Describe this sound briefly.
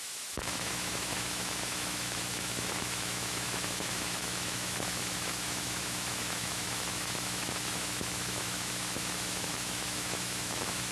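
Old film soundtrack noise: faint hiss.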